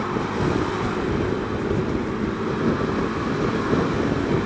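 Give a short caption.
Honda Dio scooter engine running while riding, mixed with wind noise on the microphone and road noise.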